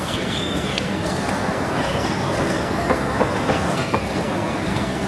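Busy hawker-centre ambience: indistinct chatter of many people over a steady rumble, with scattered light clinks of dishes and utensils.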